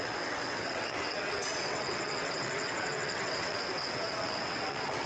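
Crickets chirping in a steady high trill, with a fainter pulsing trill joining about one and a half seconds in, over a steady rushing noise.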